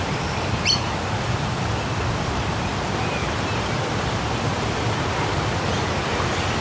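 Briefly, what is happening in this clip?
Birds chirping: a few single calls.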